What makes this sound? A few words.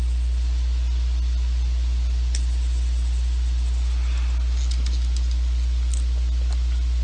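hum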